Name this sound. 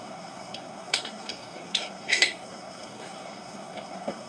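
colored pencil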